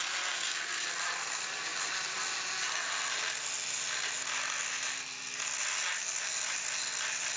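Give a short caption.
Dremel-driven motorized equine dental float running steadily and grinding down a sharp edge on the cheek side of a horse's molars, a high grinding noise over a low motor hum.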